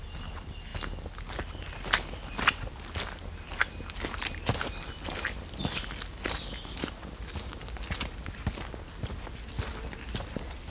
Camborne, Cornwall, UK - A Walk Down A Footpath
I took a walk in the Pendarves Woods and decided to record part of my journey. I used DPA4060 microphones and a Tascam DR100.